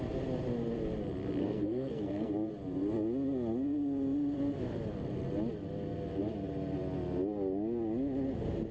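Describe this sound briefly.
Motocross dirt bike engine heard close up from a camera mounted on the bike, revving hard with its pitch climbing and dropping again and again as the rider works the throttle and gears through the track's straights and corners.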